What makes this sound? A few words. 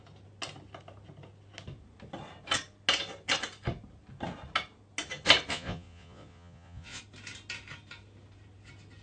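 drill press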